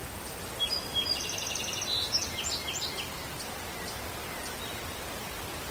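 Birds chirping and trilling over a steady outdoor background hiss, the calls clustered in the first few seconds.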